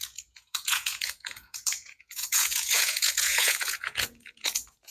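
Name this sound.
booster pack wrapper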